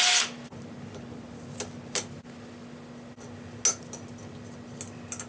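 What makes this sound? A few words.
drill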